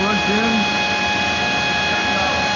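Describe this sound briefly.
Urschel Model E Translicer slicer running at speed, its cutting head and feed belts giving a steady whine.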